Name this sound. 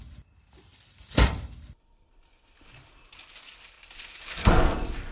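thump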